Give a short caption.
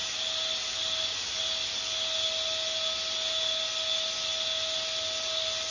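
Canister vacuum cleaner running steadily, a constant whine over a rushing hiss, as its hose is worked over fabric sofa cushions.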